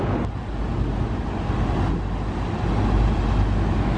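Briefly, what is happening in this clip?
Wind buffeting the camera microphone on the deck of a moving ferry, over the rush of the ferry's churning wake. The sound changes abruptly a few times where the shots are cut together.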